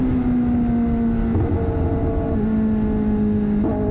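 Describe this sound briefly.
Kawasaki ZX-10RR's inline-four engine running through an SC Project titanium exhaust while riding.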